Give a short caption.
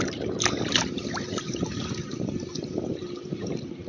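Water splashing and trickling beside a small boat.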